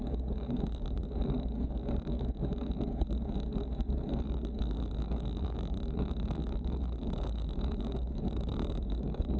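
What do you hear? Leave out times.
Steady low rumble of wind buffeting the microphone of a camera on a road bicycle riding at race speed in a pack, with road and tyre noise mixed in.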